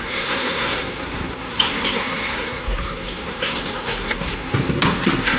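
Wooden cupboard door being opened, a few knocks and clicks about four and a half seconds in, over quiet room tone and faint handling noise.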